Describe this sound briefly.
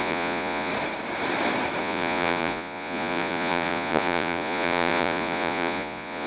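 Steady road noise of a car driving at highway speed, tyre rumble and wind, heard from inside the cabin, swelling and easing slightly.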